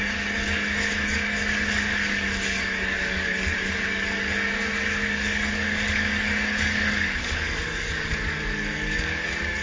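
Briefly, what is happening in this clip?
Yamaha snowmobile engine running steadily at trail cruising speed, with hiss from the track and wind.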